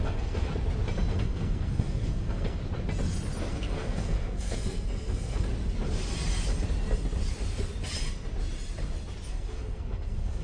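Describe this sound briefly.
Freight cars (tank car, boxcars and hopper cars) rolling past close by: a steady low rumble and clatter of steel wheels on the rails, with high-pitched wheel squeal coming and going in several stretches.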